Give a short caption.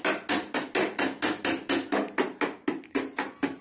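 Orange plastic toy hammer striking a plastic toy truck wheel over and over.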